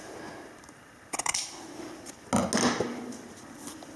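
A short, crisp rip of athletic tape being torn off the roll, about one and a half seconds in.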